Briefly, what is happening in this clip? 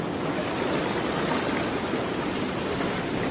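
Calm sea water lapping against a concrete breakwater wall: a steady wash of small waves.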